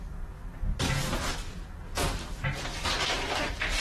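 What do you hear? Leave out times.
Paper leaflet being handled, faint rustles in several short bursts.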